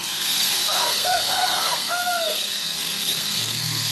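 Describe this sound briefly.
Electric rotary car polisher with a wool pad buffing car door paint with compound, its motor giving a steady high whine that wavers with the pressure on the pad.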